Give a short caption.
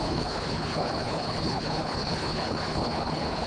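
Husky A-1C light aircraft in cruise: the piston engine and propeller drone steadily under a broad rush of air, with a thin steady high tone above.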